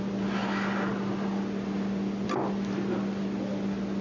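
A kitchen knife slicing through Dyneema rope strands on a cutting board, a soft brief rasp about half a second in, then a single sharp click about two and a half seconds in as the knife is set down, over a faint steady hum.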